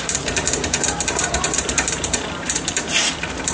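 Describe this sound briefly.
DeoxIT D5 contact cleaner sprayed from an aerosol can into a stereo receiver's push-button switches.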